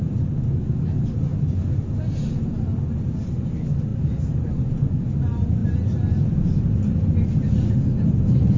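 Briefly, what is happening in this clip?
Pesa Foxtrot tram running at speed, heard from inside the passenger cabin.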